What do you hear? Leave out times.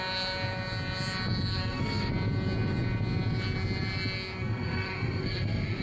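OS 55AX two-stroke glow engine on a U Can Do 46 RC aerobatic plane flying overhead.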